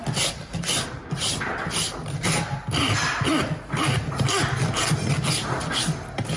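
Farrier's hoof rasp scraping back and forth across the sole and wall of a trimmed horse hoof in quick, even strokes, about two to three a second, levelling the bottom of the foot.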